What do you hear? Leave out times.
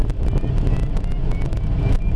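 Glider in flight: airflow and wind buffeting the microphone in the cockpit, a loud steady rumble with crackling, and faint short high beeps coming and going.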